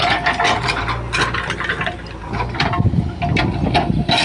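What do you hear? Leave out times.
JCB 3DX backhoe loader's diesel engine running steadily while it digs.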